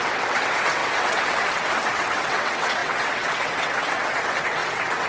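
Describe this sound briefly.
Audience applauding steadily: dense clapping from a large crowd.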